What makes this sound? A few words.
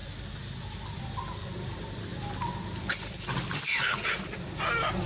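animal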